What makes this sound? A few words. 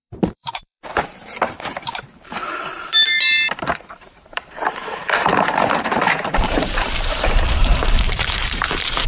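packaging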